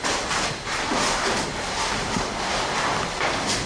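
Fabric rustling with soft scuffs and a few light knocks as a person slides down a wall and rolls onto a tiled floor in a controlled fall.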